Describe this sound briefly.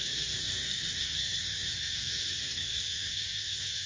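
Steady, high-pitched insect chorus.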